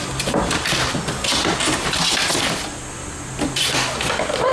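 Cats scampering and pouncing in play on a wooden floor and cardboard box: a run of quick scuffles, scratches and knocks, then a kitten mewing a few times near the end.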